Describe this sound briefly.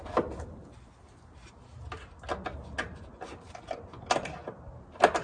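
Irregular small clicks and knocks of hands and tools working on a heat pump condenser's wiring.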